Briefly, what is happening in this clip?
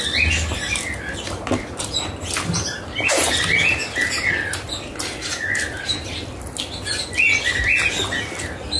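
Close-miked eating sounds of rice and curry being chewed: a steady string of wet clicks and smacks, with small high squeaks scattered through.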